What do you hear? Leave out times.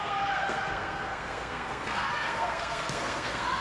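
Indoor ice rink during a youth hockey game: overlapping, indistinct spectator voices calling and chatting in a reverberant hall.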